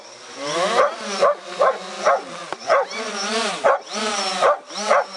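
Dog barking and yelping excitedly at a hovering DJI Phantom 4 drone, about two short pitched barks a second with a couple of longer drawn-out yowls among them. The drone's propellers give a faint steady high whine underneath.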